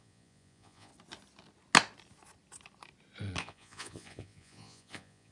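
A plastic Blu-ray case snapping open with one sharp click about one and a half seconds in, followed by softer handling noises of the case.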